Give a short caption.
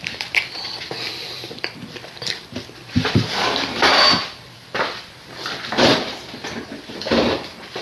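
Small household noises of someone eating at a table: chewing and light clicks and knocks of a fork and plate.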